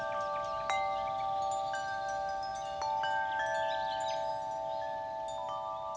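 Chime-like ringing tones, struck one after another at uneven moments and left to ring over each other, with light high tinkles above, slowly fading toward the end.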